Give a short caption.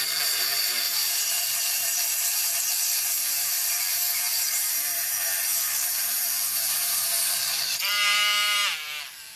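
WL-800 micro rotary grinder spinning a thin toothed saw disc, sawing through a 9 mm wooden dowel.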